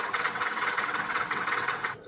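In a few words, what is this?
turnbuckle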